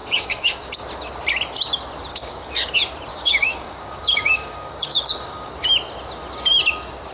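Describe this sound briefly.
Birds calling.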